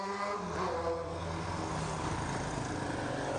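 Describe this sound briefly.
Motorcycle engine accelerating hard.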